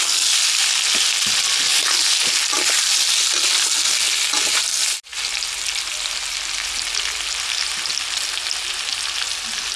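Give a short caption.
Diced raw papaya frying in hot mustard oil tempered with fenugreek seeds in a kadai: a steady sizzle with scattered sharp clicks.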